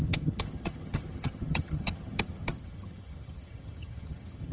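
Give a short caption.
A wooden pestle pounding chilies and garlic in a wooden mortar: dull thuds.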